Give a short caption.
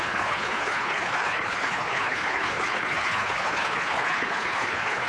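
Theatre audience applauding steadily: dense, continuous clapping from a large house that holds at an even level throughout.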